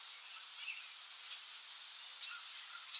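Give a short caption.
Small birds chirping.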